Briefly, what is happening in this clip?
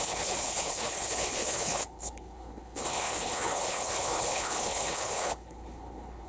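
Gravity-feed airbrush spraying paint.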